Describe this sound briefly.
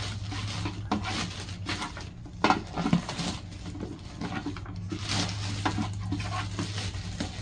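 Plastic bag and cardboard packaging rustling and crinkling as a boxed bird feeder is unwrapped by hand, in irregular handfuls.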